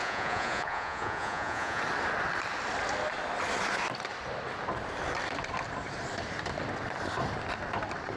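Ice hockey skates carving and scraping on the ice around the goal, with a loud skate scrape that stops sharply about four seconds in. After it come many sharp clicks and taps of sticks and puck near the crease.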